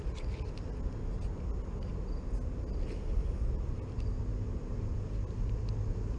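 Steady low outdoor noise with a few light clicks and ticks scattered through it, as an ultralight spinning rod and reel are handled to cast and work a lure.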